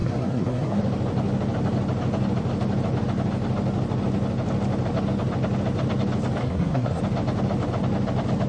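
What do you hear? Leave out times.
15-inch-gauge steam locomotive Typhoon running past with its train, with a steady low rumble.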